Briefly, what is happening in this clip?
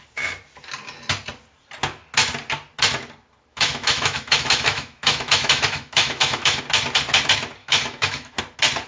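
Olivetti Lettera 10 portable manual typewriter being typed on: fast runs of key strikes, broken by a few short pauses.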